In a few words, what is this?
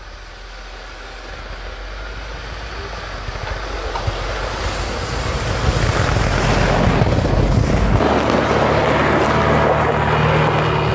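SUV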